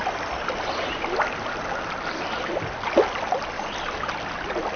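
Flowing stream: a steady hiss of running water with small gurgles now and then.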